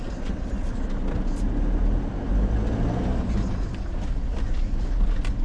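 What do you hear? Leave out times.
Camper van rolling slowly, heard from inside the cab: a steady low rumble of engine and tyres, with a few light clicks.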